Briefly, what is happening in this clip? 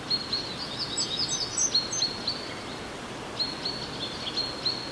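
Recorded forest ambience: birds chirping repeatedly.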